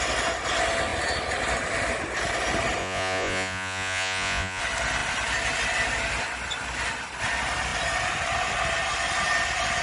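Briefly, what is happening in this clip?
Diesel engine of a Komatsu PC120 excavator running steadily under load while the grab works, with a few short knocks.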